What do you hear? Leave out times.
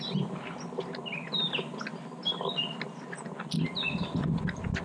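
Songbirds chirping and calling throughout, over a faint steady tone, with many sharp short clicks.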